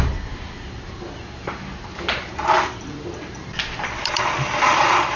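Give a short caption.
Window blind being worked.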